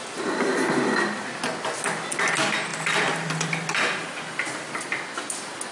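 CNC punching and forming machine running its clip-making tooling: sharp metallic clicks and clacks at uneven spacing over a steady low hum, with a swell of whirring about half a second in and again near the end.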